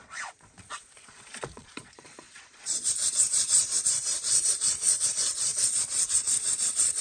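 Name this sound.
scraper, drill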